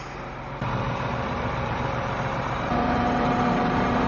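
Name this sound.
tractor engine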